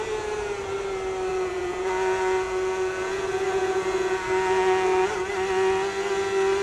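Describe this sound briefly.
Kawasaki superbike's inline-four engine at high revs, heard from an onboard camera with wind rush.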